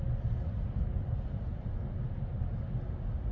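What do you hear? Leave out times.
Wind buffeting the microphone: a gusty, uneven low rumble, with a faint steady hum underneath.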